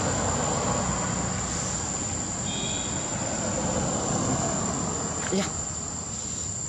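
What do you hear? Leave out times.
Steady, high-pitched insect drone that runs on without a break, over a low background rumble.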